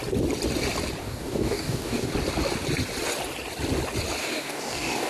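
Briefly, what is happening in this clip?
Wind gusting against the microphone, rising and falling, with waves lapping on the shore.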